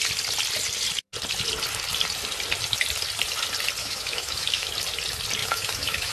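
Potato sticks deep-frying in hot oil in a steel wok: a steady sizzle full of small crackling pops. It cuts out for a moment about a second in, and drops much quieter near the end.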